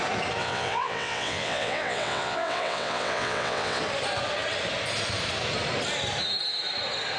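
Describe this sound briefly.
Indistinct voices of players and spectators in a large gymnasium, with a basketball bouncing on the hardwood court.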